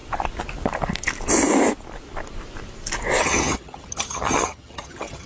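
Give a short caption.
A person eating jajangmyeon (black-bean noodles) from chopsticks.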